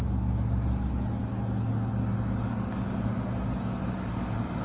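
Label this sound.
truck engine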